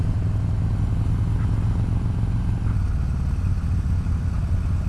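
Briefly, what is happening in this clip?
Harley-Davidson V-twin motorcycle running steadily at cruising speed, heard from the rider's seat.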